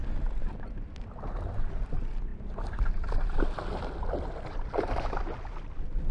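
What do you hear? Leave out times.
Water splashing as a hooked bass thrashes at the surface beside the boat, in several bursts.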